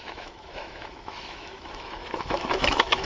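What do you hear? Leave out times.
Strong Frames Custom Blend mountain bike ridden on dirt singletrack: the chain and frame rattle and knock steadily over tyre noise.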